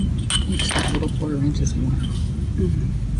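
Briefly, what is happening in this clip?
A few sharp clicks and taps of a pencil and a metal ruler being handled on a cutting mat while binder's board is measured and marked.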